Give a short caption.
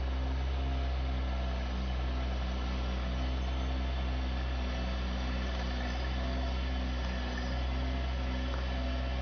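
Mini excavator's diesel engine running steadily with a hydraulic whine.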